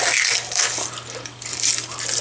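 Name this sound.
metal tool scraping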